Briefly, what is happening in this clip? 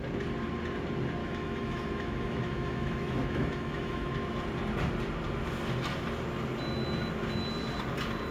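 Colour office photocopier making a copy. A few clicks and knocks come first.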